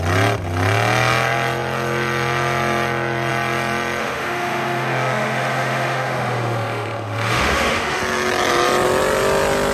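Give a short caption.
Mud bog truck's engine held at high revs as it churns through a deep mud pit, the pitch rising and falling with the throttle. In the last part, several quick drops and climbs in revs.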